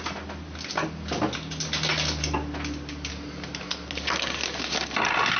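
Steel pieces of a True Radius sear stoning jig handled and set down on a wooden bench: scattered small metallic clicks and taps, most of them bunched near the end, over a low steady hum.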